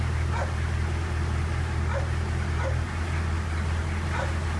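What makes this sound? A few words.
diesel engine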